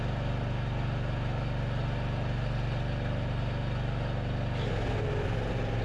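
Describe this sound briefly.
Pressure washer's small engine running steadily, its note wavering briefly a few times.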